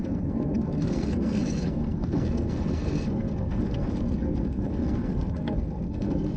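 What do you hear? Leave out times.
Wind rumbling steadily on the microphone while an Albin Vega sailboat heels under sail, its hull rushing through the water.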